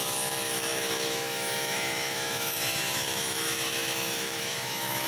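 Cordless pet grooming clipper running with a faint, steady buzz as it cuts through a dog's coat.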